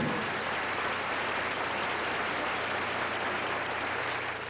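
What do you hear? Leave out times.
Theatre audience applauding.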